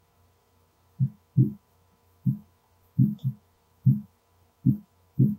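Stylus tip knocking and stroking on the glass of an interactive display screen as digits are written: about nine short, dull taps at an uneven pace, one or two a second, with two close together about halfway through.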